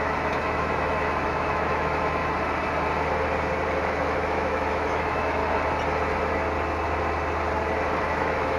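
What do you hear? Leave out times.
Zetor 12145 tractor's six-cylinder turbo diesel engine running at a steady pace under load while dragging a field, heard from inside the cab as an even, deep drone.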